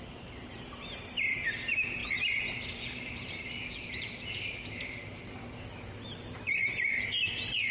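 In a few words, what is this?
birds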